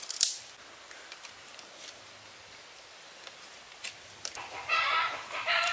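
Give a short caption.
Dry sticks and binding cord crackling and rustling in short bursts as a stick frame is lashed and knotted by hand.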